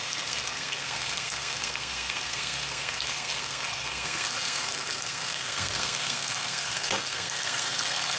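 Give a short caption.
Eel fillets sizzling in a frying pan with sauce poured over them, a steady hiss of frying.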